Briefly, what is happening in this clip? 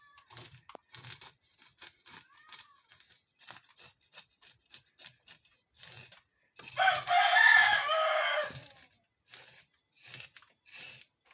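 Knife scraping the scales off a whole fish in many short, quick strokes on a wooden chopping block.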